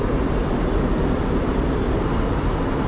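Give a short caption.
Steady in-flight jet aircraft noise, engine and airflow rumble as heard on board the tanker.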